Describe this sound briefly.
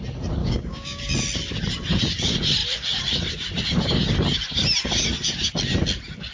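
Ducks and other waterbirds calling over one another, many overlapping calls, as they gather for food, over a low rumble.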